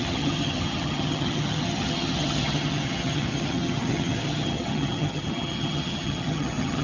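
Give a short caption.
Bell 206 JetRanger helicopter running on the pad before lift-off, its turbine and turning rotors making a steady loud noise. A thin high turbine whine edges up in pitch a couple of times as it readies for takeoff.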